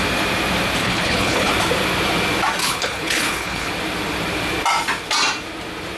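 Kitchen clatter over a steady background hum: a kitchen knife set down on a plastic cutting board and fish laid in a stainless steel tray, with a few short sharp clinks and knocks about two and a half seconds in and again around four and a half seconds in.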